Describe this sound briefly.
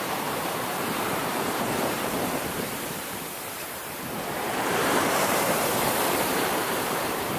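Sea water rushing and splashing past the hull and through the wake of a sailing yacht going at about 7 knots, with wind on the microphone.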